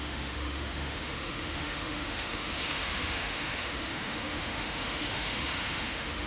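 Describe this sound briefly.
Scania R560's V8 diesel engine idling steadily.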